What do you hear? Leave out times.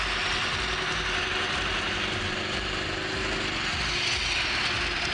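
Scania R560's V8 diesel running steadily through a straight-pipe exhaust as the truck and full trailer drive past.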